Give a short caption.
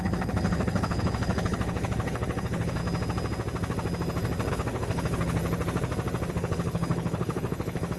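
Helicopter rotor and engine noise heard from on board, a steady drone with a fast pulsing beat.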